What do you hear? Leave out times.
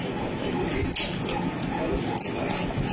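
A person chewing a mouthful of pounded yam and soup, with short wet mouth clicks and smacks scattered through.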